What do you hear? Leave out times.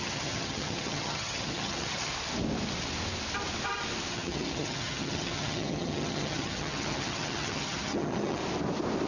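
Heavy rain pouring down steadily in a thunderstorm.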